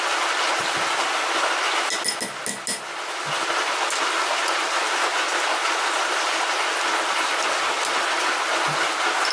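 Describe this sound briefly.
Torque wrench on cylinder head bolts clicking.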